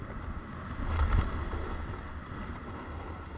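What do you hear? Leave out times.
Snowboard sliding and carving down a groomed slope, its base and edges scraping over the snow in swells, with wind rushing over the camera's microphone.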